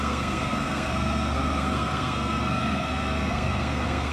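Truck-mounted concrete boom pump's diesel engine running steadily, a low drone with a steady high whine over it.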